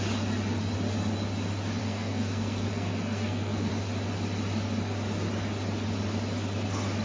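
Steady low electrical hum over a constant background hiss, unchanging throughout; no distinct sound stands out above it.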